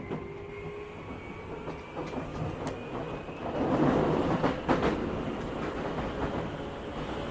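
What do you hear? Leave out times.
Tokyu 8500 series electric train accelerating from a stop: its Hitachi traction motors whine, rising steadily in pitch, and the wheels click over rail joints.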